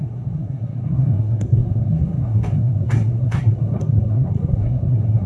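Metal fork clicking and scraping against a bowl while tossing noodles with salad vegetables: a handful of light, irregular clicks over a steady low hum.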